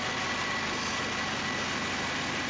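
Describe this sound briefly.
Subway snow-thrower car's engine and front rotary snow blower running steadily as it clears snow from the tracks: a heavy engine drone with a steady whine on top, over a constant rush of thrown snow.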